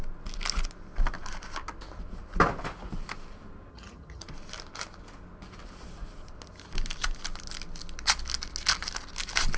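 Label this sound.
card pack wrapper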